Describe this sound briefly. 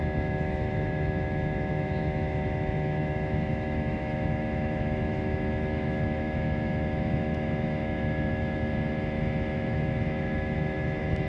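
Airbus A320 jet engines heard inside the passenger cabin during the climb: a steady low rumble with a chord of steady whining tones.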